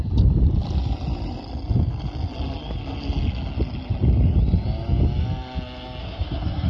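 Homemade RC boat with a propeller cut from an old CPU fan, its motor whining steadily as it runs on the water, starting about half a second in. Wind buffets the microphone with a low rumble throughout.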